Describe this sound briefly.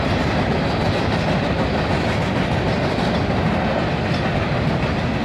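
Freight train of covered hopper cars rolling steadily past, steel wheels running on the rails with occasional clicks over the joints.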